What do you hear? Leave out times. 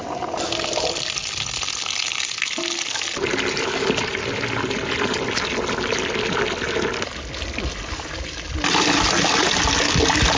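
Water from a garden hose gushing and splashing into a metal basin full of cornelian cherries as the fruit is washed, with water spilling over the rim.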